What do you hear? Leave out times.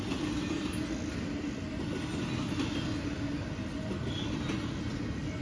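Double-stack intermodal freight cars rolling past at steady speed: a loud, continuous rumble of steel wheels on rail, with recurring clicks as the wheels cross rail joints.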